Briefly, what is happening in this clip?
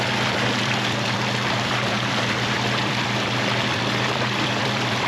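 Steady rush of water from a warm-water discharge outflow pouring into the river, with a steady low hum underneath.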